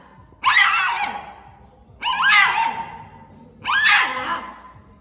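Shiba Inu puppy giving high-pitched yipping barks, three in a row about a second and a half apart, each rising then falling in pitch.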